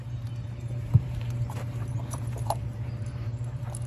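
Slowed-down slow-motion sound of a dog moving about on grass: scattered soft knocks over a steady low hum, with one sharp thump about a second in.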